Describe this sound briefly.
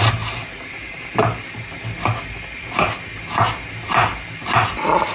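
Kitchen prep: a kitchen knife chopping vegetables on a wooden cutting board in sharp, uneven knocks, with a metal spoon scraping and clinking in an enamel pot and sliced onion scraped off the board into a frying pan. A faint steady hiss runs underneath.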